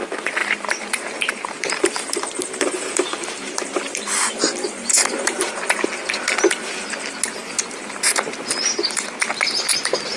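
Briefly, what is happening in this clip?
Close-up wet mouth sounds of a person eating mango, biting and sucking the flesh off the skin: many irregular sharp lip smacks and clicks with slurping between them.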